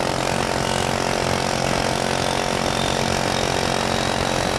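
Ingersoll Rand 114GQC medium-barrel pneumatic air hammer running flat out at 90 psi, its bit hammering a steel wedge in a test fixture. It makes a steady, rapid hammering at an even level and stops abruptly at the very end as the trigger is released.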